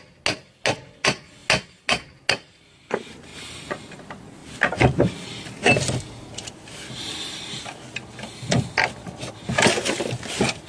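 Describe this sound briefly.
Hands and hand tools working on a car's front driveshaft and CV joint: scraping and light clanks of metal parts.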